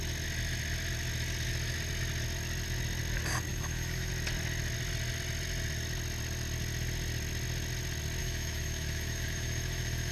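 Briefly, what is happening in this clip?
Sport motorcycle engine idling steadily.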